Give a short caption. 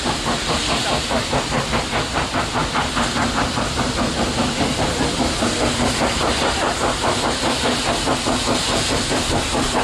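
Saddle-tank steam locomotive working hard with a train of wagons: rapid, even exhaust beats with hissing steam, growing steadily louder as the train approaches.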